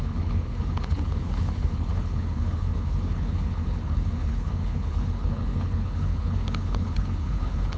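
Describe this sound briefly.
City bus running along the road, heard from inside the cabin: a steady low rumble of engine and tyres.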